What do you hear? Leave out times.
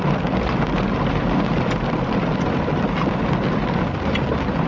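Rain falling on a car's roof and windows, heard from inside the cabin: a loud, steady hiss dotted with the ticks of single drops.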